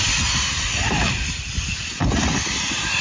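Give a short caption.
BMX bike tyres rolling and rumbling over a wooden ramp track, with about seven sharp thuds spread through.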